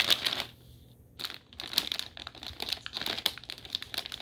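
Plastic pretzel bag crinkling as it is handled, in bursts, with a short pause about a second in.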